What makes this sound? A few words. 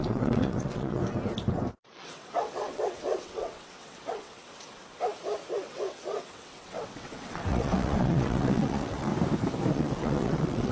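thunderstorm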